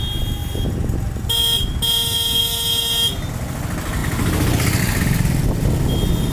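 A vehicle horn sounds twice: a short toot about a second in, then a longer blast of about a second. Under it runs a steady low rumble of road traffic and engines.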